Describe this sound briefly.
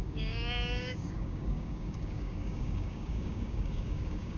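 Steady low rumble of a car's road and engine noise heard from inside the moving cabin.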